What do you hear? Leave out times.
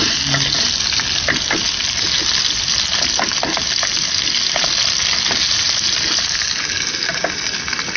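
Redfin perch frying in oil in a metal mess tin, sizzling steadily, with light clinks of a spoon against the tin as the hot oil is spooned over the fish.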